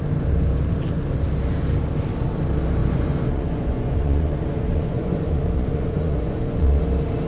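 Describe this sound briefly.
Fishing boat's engine idling: a steady low rumble with a constant hum over it.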